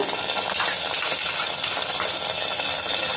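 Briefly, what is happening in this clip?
Hot mustard-oil tempering of fried garlic, ajwain and red chillies sizzling as it is poured into cooked saag in a pressure cooker.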